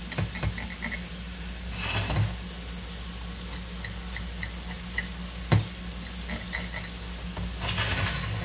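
A knife cutting through a cabbage and carrot omelette on a plate: two short scraping passes, about two seconds in and again near the end, with a sharp click about five seconds in and light ticks throughout over a steady low hum.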